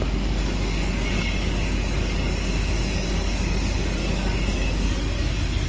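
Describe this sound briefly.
Ballpoint pen shrink-wrapping machine and its heat shrink tunnel with mesh conveyor running steadily, with a constant low hum and a few faint ticks.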